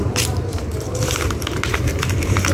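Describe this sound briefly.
A sheet of lined notebook paper being folded over and over and pressed flat on a wooden table: irregular crinkling and sharp paper crackles.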